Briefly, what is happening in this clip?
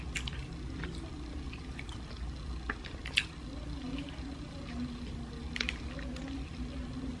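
A person chewing and biting a sesame-seed burger close to the microphone: irregular wet mouth clicks and squishes.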